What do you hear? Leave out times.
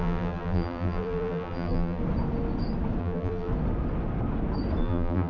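CAT 740B articulated haul truck heard from inside its cab: the diesel engine and drivetrain running steadily with a heavy rumble and a wavering mechanical whine.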